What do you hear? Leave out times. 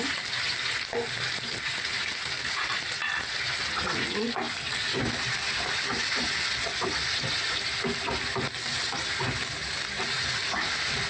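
Chopped onion and garlic sizzling in hot oil in a pan, with a steady hiss, while a spatula stirs them, scraping and knocking against the pan at irregular moments.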